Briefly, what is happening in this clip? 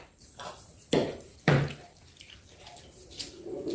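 Wet eating sounds of dal, rice and egg curry close to the microphone.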